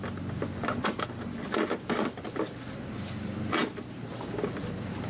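About five sharp knocks and clunks, a couple of seconds apart, from parts being handled and fitted in a Jeep's engine bay, over a steady low hum.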